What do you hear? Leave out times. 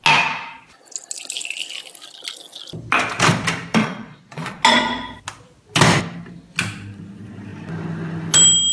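Kitchen handling sounds.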